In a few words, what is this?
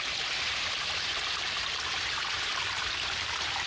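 waterfall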